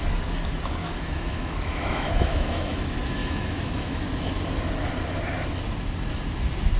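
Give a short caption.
Low steady outdoor rumble with no clear events.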